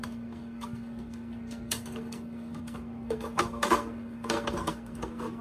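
Light clicks, taps and rustling of hands handling a sheet-metal case and pulling wiring through its cable glands, busiest in the second half, over a faint steady hum.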